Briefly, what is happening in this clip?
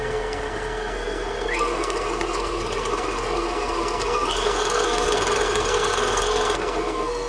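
Electric stand mixer running with its flat paddle beating creamed butter, sugar and eggs into cookie dough in a steel bowl.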